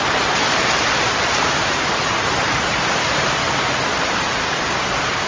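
Floodwater rushing across a building's lobby floor: a steady rushing noise that holds even throughout.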